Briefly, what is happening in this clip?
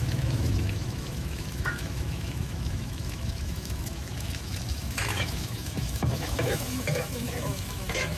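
Food sizzling and frying on a hot pan.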